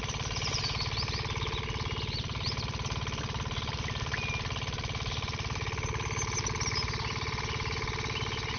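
Small single-cylinder engine running steadily with a fast, even knocking beat, driving a miniature sugarcane roller press by its belt. Birds chirp faintly above it.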